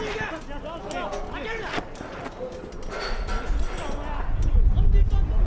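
Football players shouting and calling to each other during an attack, several voices overlapping, with a few sharp knocks. A low rumble rises about four seconds in and becomes the loudest sound.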